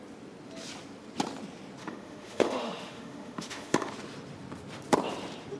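Tennis balls struck by racquets in a baseline rally: four sharp hits, about 1.3 s apart.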